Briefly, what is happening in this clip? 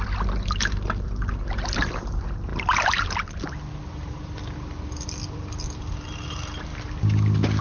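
Small waves washing onto a pebble shore in short splashes over a low rumble.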